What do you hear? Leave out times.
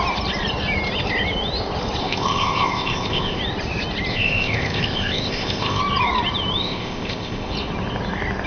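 Common cranes calling.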